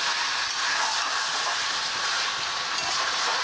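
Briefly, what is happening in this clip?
Mutton curry frying in a steel kadai, stirred with a long metal spatula.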